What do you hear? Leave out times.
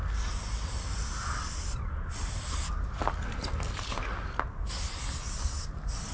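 Aerosol spray paint can spraying in many short strokes, the hiss cutting off and starting again dozens of times as the nozzle is pressed and released.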